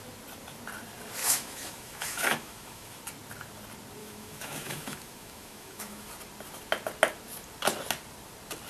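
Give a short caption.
Metal knife blade scraping and tapping against a small plastic box while scooping powder: irregular short scrapes and clicks.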